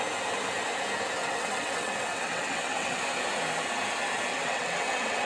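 Metal lathe running steadily with a large faceplate spinning, a boring bar cutting a cross hole in the part clamped to it: an even mechanical whir.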